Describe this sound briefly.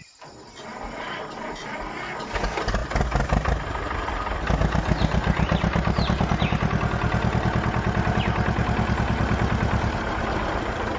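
Engine running, typical of a tractor engine.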